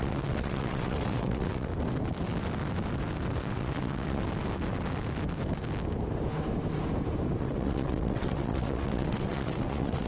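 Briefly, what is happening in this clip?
Steady wind rushing over the microphone at riding speed on a Kawasaki Ninja ZX-10R, with the bike's inline-four engine running faintly underneath.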